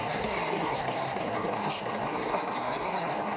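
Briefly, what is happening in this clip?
Miniature steam locomotive running along its narrow-gauge track, heard close up from the cab: a steady, rapid clatter of its exhaust beat and wheels on the rails.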